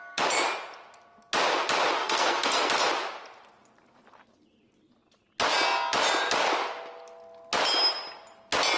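Canik TTI Combat 9mm pistol firing a series of shots at steel targets, each hit ringing with a clear metallic ding. There is a quick run of shots, a pause of about two seconds, then another run of shots.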